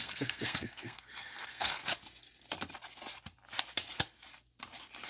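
A cardboard trading-card box being torn open by hand and its contents worked out: tearing and scraping of paperboard with irregular clicks and knocks.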